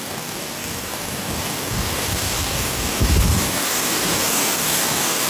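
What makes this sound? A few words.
waterfall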